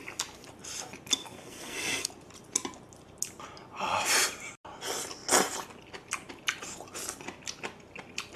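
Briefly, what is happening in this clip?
A man chewing mouthfuls of spicy braised monkfish and bean sprouts close to the microphone: many small wet clicks and smacks.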